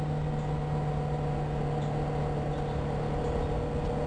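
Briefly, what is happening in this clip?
Mazda Miata's inline four-cylinder engine holding a steady 4,500 rpm or so under light load at about 55 mph, its note unchanging, heard from on the car along with road noise.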